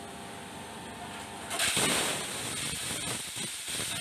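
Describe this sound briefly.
Electric hammer mill grinding coconut shells: the motor-driven rotor runs steadily while the hard shell pieces crackle and clatter as they are smashed. Louder surges of crackling come and go as shell is fed in.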